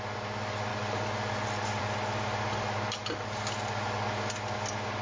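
Wire whisk working a thick flour roux in a stainless steel skillet: a steady, wet scraping through the paste, with a couple of clicks of the whisk against the pan, over a low steady hum.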